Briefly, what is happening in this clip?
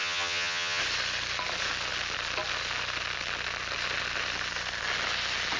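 Rope yuba sizzling steadily as it is stir-fried in a hot wok, frying until it browns, with a spatula scraping and turning it now and then.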